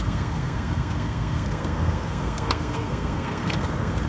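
A steady low rumble, with a few faint, light clicks from a nut being fitted by hand onto a voltage regulator's mounting bolt.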